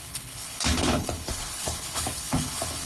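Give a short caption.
Shredded carrot and egg sizzling in a nonstick frying pan as they are stir-fried, with frequent small scrapes and clicks of the spatula. There are three louder clatters of the spatula and pan.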